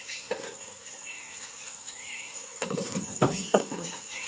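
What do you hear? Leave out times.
Birds chirping against a run of kitchen handling sounds.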